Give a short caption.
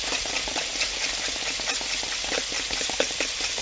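Halved mandarins frying in hot vegetable oil in a frying pan: a steady sizzle with many small crackles and spits of oil throughout.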